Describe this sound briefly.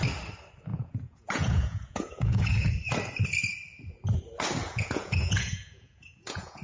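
Badminton rally on an indoor court: sharp racket strikes on the shuttlecock, sports shoes squeaking briefly on the court floor, and footfalls thudding as the players lunge and jump.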